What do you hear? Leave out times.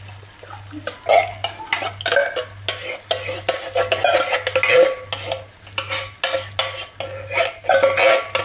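A metal spoon scraping and knocking inside a tin of coconut milk, scooping out the thick coconut cream.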